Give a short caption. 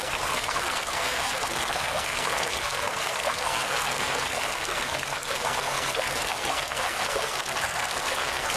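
Steady, even rushing noise with no breaks or changes, water-like in character and thin in the low end.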